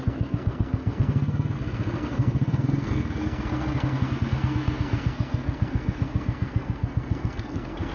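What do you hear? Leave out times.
Motorcycle engine idling with an even, rapid thumping beat.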